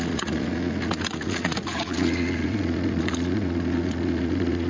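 Steady low mechanical hum with scattered knocks and clatter, a cluster of them between one and two seconds in, as a caught crappie (speckled perch) is handled and put into a bucket.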